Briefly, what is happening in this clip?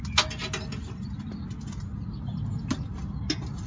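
Firelighters and kindling catching in a wood-burning tent stove: irregular sharp crackles and pops over a low steady rumble.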